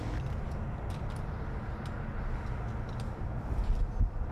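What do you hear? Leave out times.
A loud, steady low rumble with a faint hum running under it.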